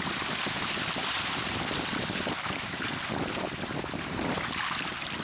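Wind buffeting the microphone over the rush of water past the hulls of a Hobie Tandem Island sailing trimaran running downwind through choppy waves, the noise swelling and easing unevenly.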